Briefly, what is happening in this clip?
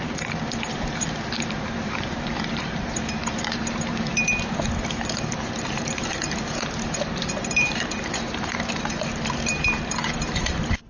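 Puppy, a young American Bully, gnawing and chewing a raw chicken leg held to its mouth: a continual run of wet crunches and sharp tooth clicks over a steady low hum.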